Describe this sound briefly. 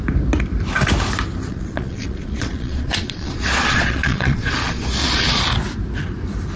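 Small hard plastic toy parts handled and rubbed together, with several sharp clicks as a seesaw arm is pressed onto its base peg.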